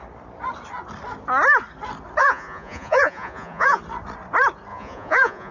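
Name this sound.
dog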